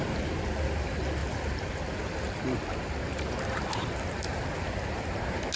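Shallow creek rushing over a riffle: a steady, even wash of moving water with a low rumble. A few sharp clicks come near the end, the loudest just before it ends.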